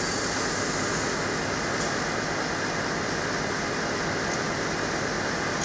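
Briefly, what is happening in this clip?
Corrugated box production line running steadily.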